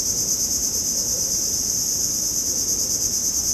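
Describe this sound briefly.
Steady, high-pitched chorus of insects shrilling without a break, with faint knocks and handling noises underneath.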